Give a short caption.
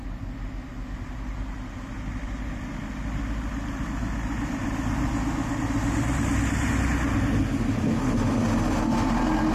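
DR class 172 'Ferkeltaxi' diesel railbus approaching and passing, its engine running and wheels rolling on the rails.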